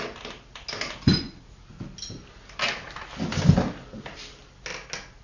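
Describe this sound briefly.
Compressed-air blow gun blowing the chips out of a freshly tapped deep head-bolt hole in an aluminum engine block: a run of short spurts of air.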